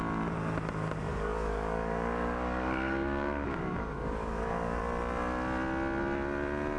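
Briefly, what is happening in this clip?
CFMOTO NK400's parallel-twin engine through a Yoshimura Alpha R77 aftermarket exhaust under hard riding: revs climb repeatedly through the gears, with sudden drops at each upshift.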